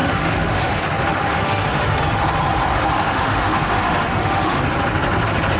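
Motor-driven sugarcane juice press running steadily, its steel rollers crushing sugarcane stalks fed into it, with an even mechanical hum.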